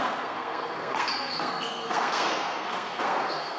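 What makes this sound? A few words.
ball hits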